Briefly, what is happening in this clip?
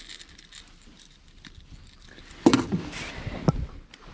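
Handling noise while unhooking a landed bass: faint rustling and light clicks.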